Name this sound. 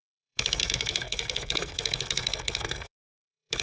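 typewriter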